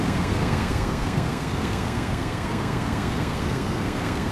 warns, skarl: reaklif - the city, the country & me: elder tree in the wind
stormy day (force 7) at the monument on the red cliffs, which reminds the battle of warns in 1345
wind blown elder tree
the city, the country & me: june 24, 2013
Warns, The Netherlands, 24 June